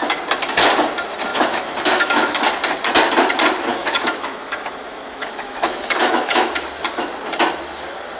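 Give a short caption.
Caterpillar tracked log loader's diesel engine running steadily.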